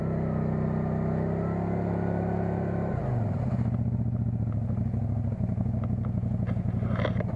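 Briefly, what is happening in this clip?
CFMoto CF-800 side-by-side's V-twin engine running under load as it wades through deep muddy water.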